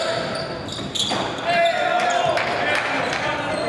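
Indoor basketball game: a basketball bouncing on a hardwood gym floor, with players' voices and short shoe squeaks, echoing in a large hall.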